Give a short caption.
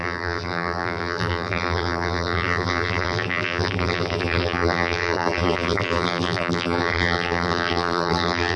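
Breaded eggplant sticks frying in hot oil in a frying pan.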